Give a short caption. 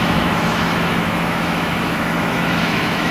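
Volvo A25D articulated dump truck's diesel engine running at a steady, even note as the truck drives along the sand.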